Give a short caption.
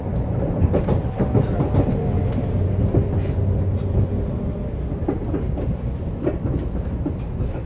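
MBTA Red Line subway car running at speed, heard from inside the car: a steady low rumble of wheels and running gear, with irregular clicks of the wheels over the rails and a faint whine.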